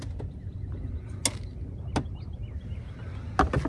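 Light clicks and knocks from handling a fishing rod and a small crappie in a boat, with a cluster of louder knocks near the end, over a steady low background rumble.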